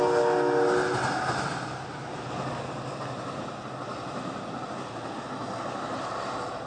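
Metra commuter train running past with a steady low rumble from its bilevel cars and diesel locomotive. A train horn chord of several notes sounds briefly at the start, then the rumble carries on a little quieter.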